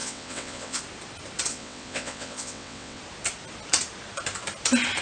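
Typing on a laptop keyboard: irregular, light key clicks with short pauses between runs.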